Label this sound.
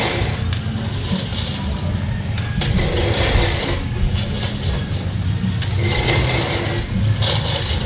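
reel mower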